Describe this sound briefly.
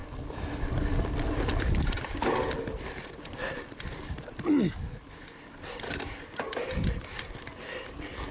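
Mountain bike ridden over a dirt forest singletrack, heard from a camera mounted on the rider or bike: a steady rumble of tyres on dirt with frequent clicks and rattles of the bike over bumps.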